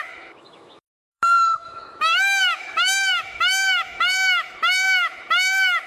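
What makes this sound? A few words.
peacock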